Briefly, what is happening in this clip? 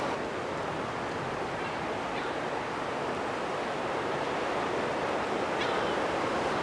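Steady sea noise of waves washing against rocky shore, with wind on the microphone.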